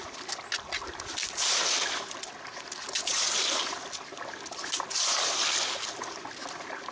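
A bare hand scraping and scooping through sandy gravel soil, three rough scrapes with small stones clicking against each other, digging out a metal detector target.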